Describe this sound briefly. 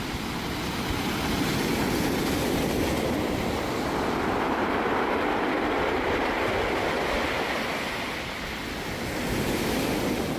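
Pacific surf breaking and washing up the beach.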